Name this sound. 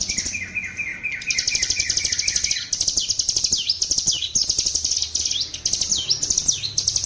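prinia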